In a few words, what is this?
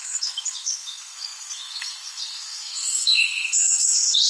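bird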